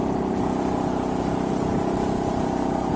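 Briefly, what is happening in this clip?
Small boat motor pushing a wooden longboat along at speed, running steadily.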